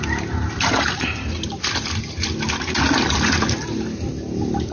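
Wet mesh net full of live fish being handled: water trickling and sloshing, with a few brief sharp knocks, the loudest about three seconds in.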